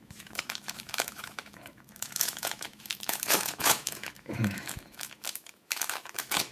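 A foil trading-card pack being torn open and crinkled by hand: a run of sharp crackles, densest in the middle.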